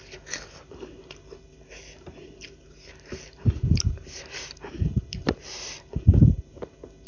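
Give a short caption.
Close-up chewing and crunching of rice and raw lalapan vegetables eaten by hand, with sharp crackling bites.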